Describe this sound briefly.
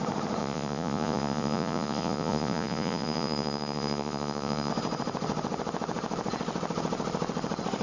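Helicopter cabin noise in flight: engine and rotor running steadily, a loud constant drone with a rapid rotor beat.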